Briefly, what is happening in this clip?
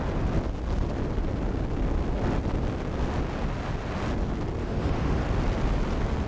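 Steady rush of wind on the microphone of a camera mounted on a flying hang glider's control frame.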